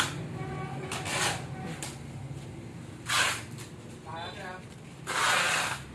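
Packing work: several short hissing bursts, the longest near the end, over a steady low hum.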